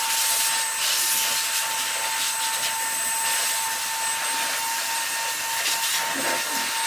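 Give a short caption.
A running electric motor gives a steady hiss with a thin constant whine.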